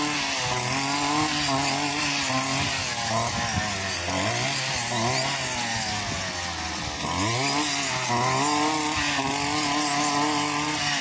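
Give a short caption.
Petrol brush cutter (string trimmer) running as it cuts through tall grass and weeds.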